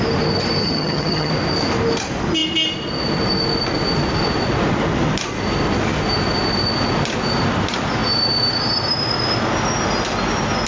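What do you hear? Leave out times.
NYC Subway track geometry car TGC4 running into and through the station.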